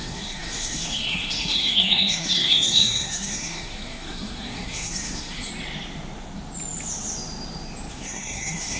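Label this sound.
bird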